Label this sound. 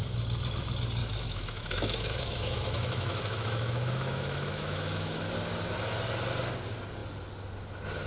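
car engine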